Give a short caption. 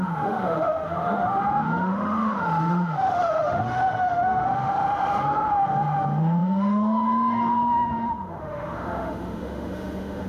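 BMW E34's swapped-in Dodge Viper V10 revving up and down hard while the car drifts, its rear tyres squealing in a long wavering screech.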